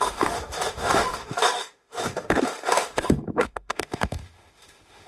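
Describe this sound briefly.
Farm birds close to the phone.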